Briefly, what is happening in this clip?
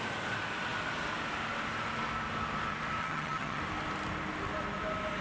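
Highway traffic.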